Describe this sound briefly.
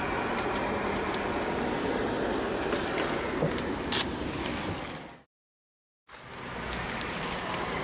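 Steady road traffic noise.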